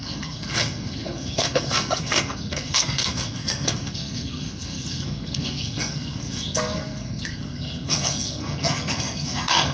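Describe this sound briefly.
Cleaver chopping and slicing a banana stem sheath on a brick block: irregular sharp knocks and crisp cuts, some in quick clusters.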